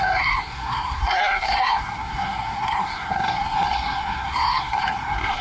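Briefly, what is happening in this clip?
A flock of common cranes calling in flight: many trumpeting calls overlapping without pause.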